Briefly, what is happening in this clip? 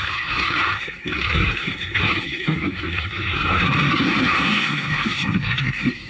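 Belarus 510 tractor's diesel engine running under load as its front loader blade pushes and levels sand, its level rising and falling irregularly.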